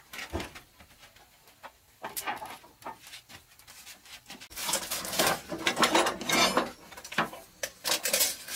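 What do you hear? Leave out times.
A broom sweeping wood shavings across wooden floorboards in irregular swishes and scrapes.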